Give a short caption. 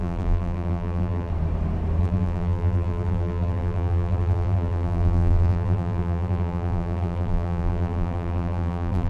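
Chevrolet Camaro's 6.2-litre V8 running steadily at cruising speed, a low engine hum under constant road noise.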